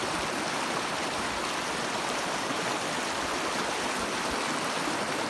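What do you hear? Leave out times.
Shallow mountain stream rushing over rock slabs and around boulders: a steady, unbroken rush and splash of water.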